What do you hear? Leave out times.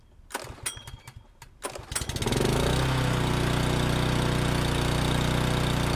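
Mountfield rotary lawnmower's petrol engine starting.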